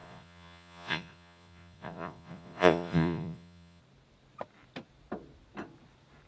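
Irregular sharp knocks and metallic clinks as two RHS metal bars are pulled out from behind a front seat and handled against the vehicle's body, about ten in all, the loudest a clunk with a short ring about two and a half seconds in.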